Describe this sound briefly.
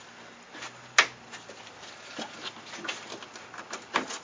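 Hard plastic and metal parts clicking, knocking and rattling at irregular moments.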